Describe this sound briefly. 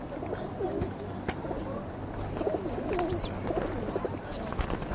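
Several pigeons cooing, their low wavering calls overlapping, with a few sharp clicks in between.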